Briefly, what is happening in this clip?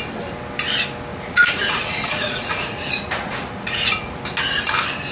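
Metal spatulas scraping, rubbing and clinking on a teppanyaki griddle in irregular strokes, over a steady low hum.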